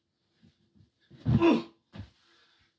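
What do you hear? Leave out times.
Heavy breathing of a person wrestling on a mattress stack, broken by a few thuds of bodies landing on the mattress.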